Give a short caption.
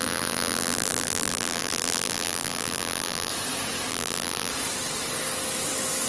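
Bosch HVLP paint sprayer running: the turbine in its base unit gives a steady rushing whine as paint is sprayed from the gun.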